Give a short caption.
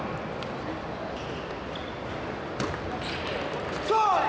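Table tennis ball clicking sharply off bats and the table in a large hall, in bursts of rallies.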